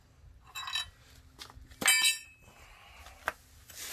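Pieces of steel angle bracket clinking together. A sharp metallic clink rings briefly about two seconds in, with a fainter clink before it, a single click after, and a rustling noise near the end.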